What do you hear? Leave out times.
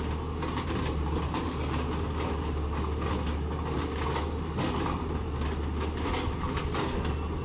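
Tata Hitachi hydraulic excavator's diesel engine running with a steady low drone as the machine digs and swings, with short knocks scattered throughout.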